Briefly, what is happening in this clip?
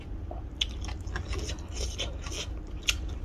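Close-miked eating sounds: a person chewing and biting food.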